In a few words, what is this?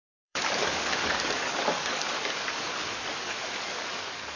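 rushing noise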